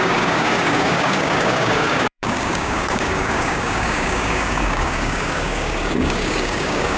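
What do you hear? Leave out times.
Outdoor street ambience with traffic noise, changing at two cuts.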